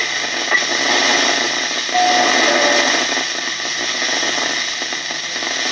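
Hiss and static from the receiver of a Yaesu FT-102 HF transceiver tuned to 29.620 MHz FM on the 10 m band, with a faint steady high tone, a click about half a second in and a brief low beep between one and a half and two and a half seconds in.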